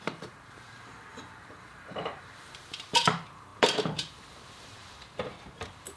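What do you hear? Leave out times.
Small desk ornaments being picked up, shifted and set down on a shelf. A string of light knocks and clinks.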